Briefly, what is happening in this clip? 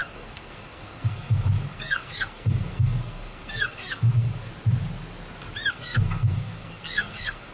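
Young crimson rosella pecking seed from a bowl right at the microphone, its beak knocking in irregular clusters of dull low thumps.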